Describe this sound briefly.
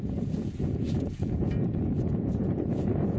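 Wind buffeting the camera microphone.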